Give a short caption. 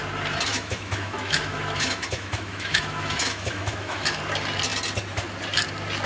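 8-channel capsule counting machine running: a steady low hum from its vibrating feed tracks.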